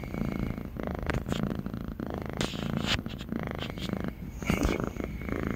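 Dilute calico cat purring steadily while being stroked, with a couple of brief rustling noises about two and a half and four and a half seconds in.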